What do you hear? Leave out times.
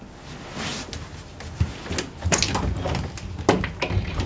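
Sliding glass balcony door being worked open: a run of clicks and knocks from the latch and frame.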